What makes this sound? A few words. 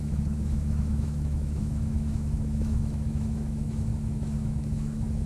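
wind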